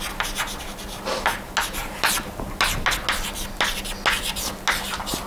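Chalk writing on a blackboard: a quiet, irregular run of sharp taps and short scratches as symbols are chalked out.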